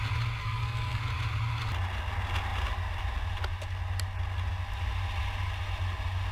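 Steady loud driving sound of a BMW E39 530i Touring heard from underneath the car: a low rumble from the exhaust and drivetrain mixed with tyre and road noise. The low rumble changes slightly about two seconds in.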